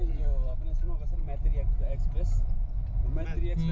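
Low, continuous engine and road rumble inside the cabin of a moving Mahindra vehicle, with voices talking over it.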